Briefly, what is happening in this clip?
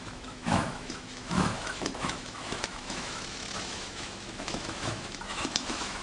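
A small dog scuffling and tugging at a padded fabric cat bed with a cat in it, the bed rubbing and scraping over a rug.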